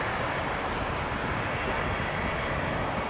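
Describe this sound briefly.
An Airbus A350-900's twin Rolls-Royce Trent XWB turbofans at takeoff thrust during the takeoff roll, giving a steady, even rush of jet noise.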